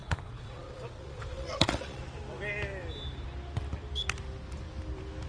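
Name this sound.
whistle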